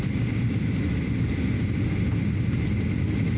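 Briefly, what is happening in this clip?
Jet airliner cabin noise at a window seat during the climb: a steady, deep drone of the engines and rushing air, with a faint high whine over it.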